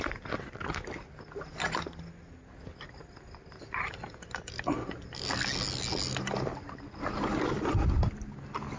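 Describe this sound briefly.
Handling noise close to the microphone while a small fish is landed on a fly rod: irregular clicks, knocks, scrapes and crackles, with a few sharp knocks standing out.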